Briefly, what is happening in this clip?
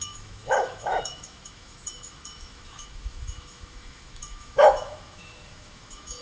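A dog barking.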